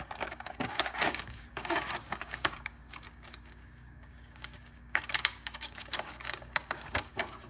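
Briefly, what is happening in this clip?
Small retail packaging being handled and opened by hand: irregular plastic clicking and crackling.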